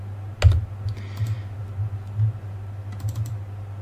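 A few scattered clicks from a computer keyboard and mouse, including a short quick cluster near the end, over a steady low hum.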